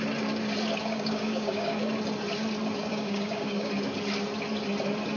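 Water pouring and splashing into the drum of a Panasonic fully automatic top-loading washing machine as it fills over curtains in laundry nets, with a steady machine hum underneath.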